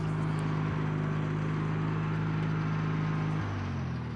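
A vehicle's engine running steadily close by. About three and a half seconds in, its pitch drops and keeps falling, as the engine slows.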